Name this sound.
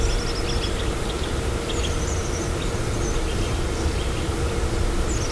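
bird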